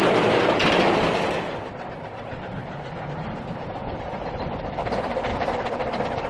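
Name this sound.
railway wagons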